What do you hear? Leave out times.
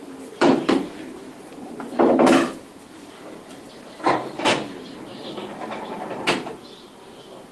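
Pool balls clacking.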